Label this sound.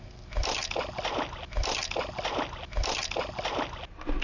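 fish splashing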